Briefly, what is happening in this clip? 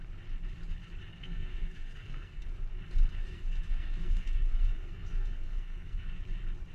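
Mountain bike rolling fast down a dirt forest trail.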